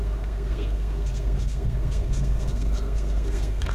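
Marker pen writing on a whiteboard: a run of short, faint scratchy strokes as words are written, over a steady low hum.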